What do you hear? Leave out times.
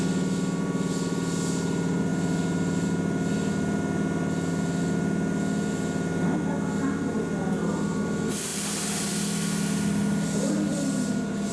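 Keihan electric train standing at a station, its electrical equipment giving a steady hum made of several level tones.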